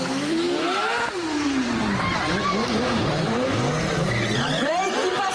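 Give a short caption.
Stunt motorcycle engines revving hard, the pitch rising and falling again and again, with tyre squeal as the rear tyres are spun in smoky burnouts to warm the cold tyres.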